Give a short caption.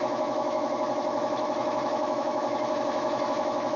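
Steady, even hum of a running motor, unchanging throughout.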